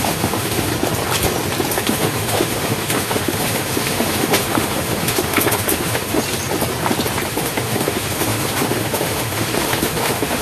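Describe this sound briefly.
Hand-eating sounds: fingers working water-soaked fermented rice in a steel bowl and pinching mashed brinjal on a steel plate, with wet chewing and many small clicks.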